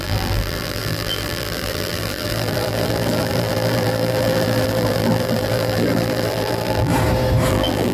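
Haas VF4SS chip auger motor running, a steady hum with a faint whine that starts about two and a half seconds in and stops about five seconds later. A few knocks sound near the end.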